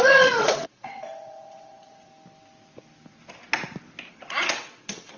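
Two-tone ding-dong doorbell chime about a second in, its two notes fading out over about two seconds. A few short knocks and rattles follow near the end.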